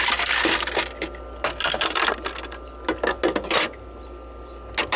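Irregular clicking and clattering in four short bunches, with brief pauses between: the sound of small hard objects being handled.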